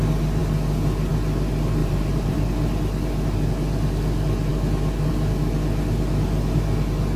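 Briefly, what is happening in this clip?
A steady low rumble with a faint hum, unchanging throughout.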